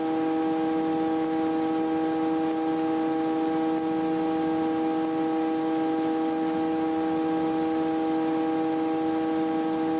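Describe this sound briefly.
Helicopter in flight heard from the cabin.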